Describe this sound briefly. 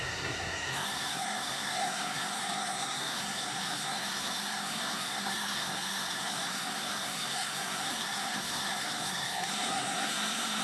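Hot air rework station blowing a steady rush of air with a low, even hum while it heats a surface-mount zero-ohm resistor to melt its solder.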